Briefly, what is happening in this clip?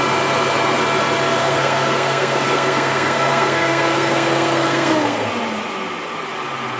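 Hoover Commercial Dual Purpose upright vacuum cleaner (C1417) running.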